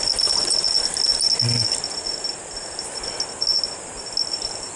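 Chorus of insects, a steady shrill buzz that pulses finely, over a soft even rush.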